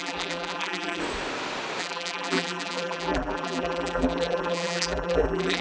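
Steady hiss of room and microphone noise during a changeover between speakers, with faint voices murmuring in the background and a few low knocks from about halfway through.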